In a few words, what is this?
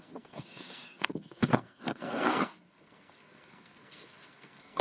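keys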